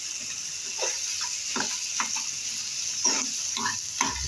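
Fish-head pieces in a thick tomato masala sizzling in a kadai while a spatula stirs and scrapes through them, with scrapes and knocks against the pan at irregular intervals and a low thump near the end.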